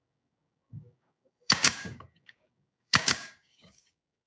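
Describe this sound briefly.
Senco 23-gauge pneumatic pin nailer firing pins into plywood box panels.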